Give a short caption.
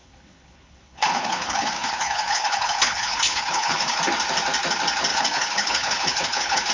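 A cordless power tool working on copper pipe.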